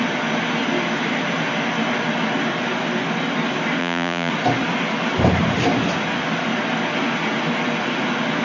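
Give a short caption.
Steady loud rushing noise.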